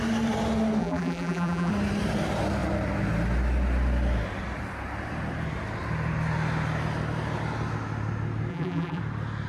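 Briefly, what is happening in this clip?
2008 Dodge Charger's 3.5-litre V6 running through a straight-piped true dual exhaust with an X-pipe. It drones steadily while cruising.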